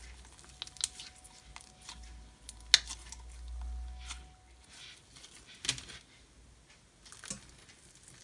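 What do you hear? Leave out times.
Soft yellow butter slime, slime mixed with clay, being squeezed, stretched and pressed by hand: soft squishing with many small sticky pops and clicks.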